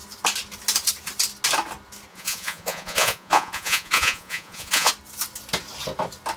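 Zip ties being snipped and cardboard protectors handled on a bicycle frame: an irregular run of short, sharp clicks and snaps.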